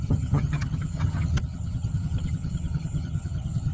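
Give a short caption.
A small engine running steadily with a fast, low throb.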